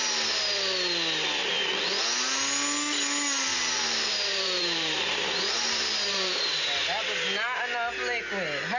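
Single-serve personal blender running on a load of frozen fruit. The motor's pitch jumps up and then slowly sinks, three times over. It stops near the end.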